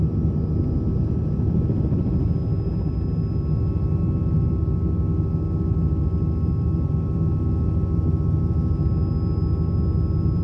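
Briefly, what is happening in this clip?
Helicopter turbine and rotor running steadily under power, heard from inside the cabin as it lifts off and climbs: a loud, even low rumble with a steady high turbine whine on top.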